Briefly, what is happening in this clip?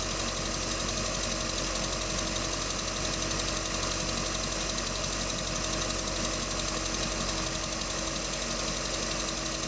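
Mercruiser 3.0L inline-four marine engine running at idle with a persistent ticking noise of unknown cause.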